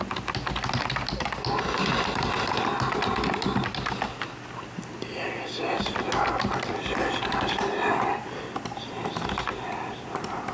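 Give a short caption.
Typing on a computer keyboard: a long run of irregular key clicks, with stretches of voices in the background.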